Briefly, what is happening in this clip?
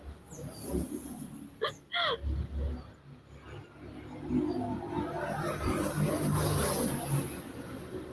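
A woman crying.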